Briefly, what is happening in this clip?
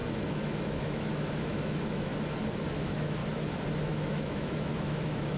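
CNC lathe spindle spinning up.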